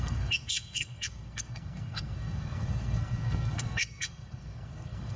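Two quick runs of short, high-pitched animal chirps or squeaks, the first about half a second in and the second about three and a half seconds in, over a steady low rumble.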